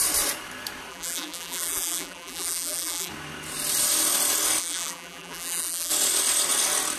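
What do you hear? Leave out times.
A hand turning tool cutting hard mastic wood spinning on a wood lathe.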